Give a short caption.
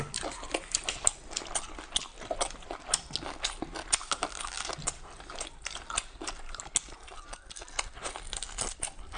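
Close-miked eating: biting into and chewing meat from large ribs and tearing it off the bone, with many sharp crunching clicks throughout.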